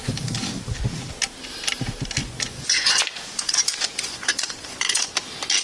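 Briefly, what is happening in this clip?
Repeated metal clicks and clinks as a steel end plate on threaded rods is handled and tightened onto a two-stroke motocross expansion chamber.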